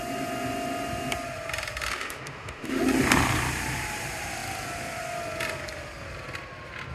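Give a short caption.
Arwibon Q13 Pro electric scooter's twin hub motors whining under throttle in turbo dual-motor mode.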